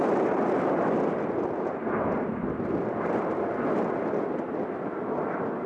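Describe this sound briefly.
Airbus A350 twin Rolls-Royce Trent XWB turbofans at climb power on departure, a loud jet roar passing overhead.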